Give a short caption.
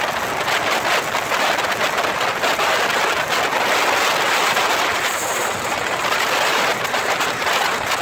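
Loud, steady rush of wind on the microphone mixed with engine and road noise from a vehicle travelling at speed.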